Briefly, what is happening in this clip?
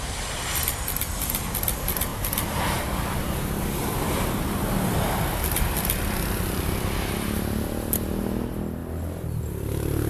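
Jet engines of a Boeing 737-800 airliner landing, mixed with cars passing on the road alongside the airport fence.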